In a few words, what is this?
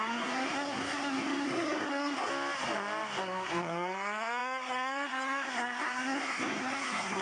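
car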